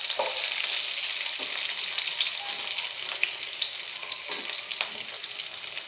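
Sliced onions sizzling in hot oil in a non-stick frying pan: a steady crackling hiss.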